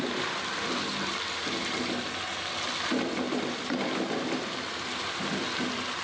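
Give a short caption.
Eggs frying in oil and dark sauce in a nonstick wok: a steady loud sizzle, with the spatula scraping and pushing in the pan now and then.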